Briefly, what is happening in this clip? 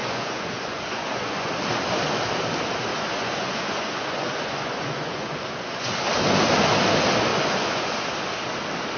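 Small waves breaking and washing on a shallow sandy beach.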